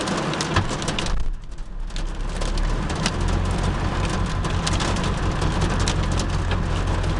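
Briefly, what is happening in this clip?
Rain and small hail drumming on a vehicle's windshield and roof, with many sharp separate hail strikes.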